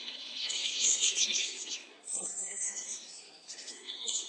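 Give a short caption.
Forest songbirds singing.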